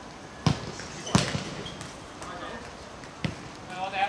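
A football being kicked and bouncing on a hard court: four sharp thuds, the loudest about one and a half seconds in, the last near the end.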